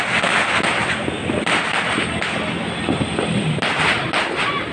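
New Year's firecrackers and fireworks going off: a run of sharp bangs, several a second at times, over a constant crackle.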